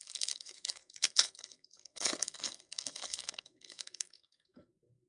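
Foil wrapper of a Panini Luminance football trading card pack being torn open and crinkled, in a run of crackling bursts over about four seconds with one sharp tear about a second in.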